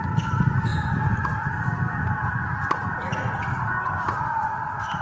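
A tennis rally: a ball is struck by rackets back and forth, with sharp hits a second or two apart, the loudest about two and a half seconds in and near the end. Steady, slightly wavering high tones and a low rumble run beneath the hits.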